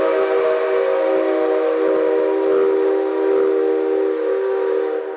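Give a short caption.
Steam-locomotive whistle of the C57 135 blowing one long, steady blast of several tones together.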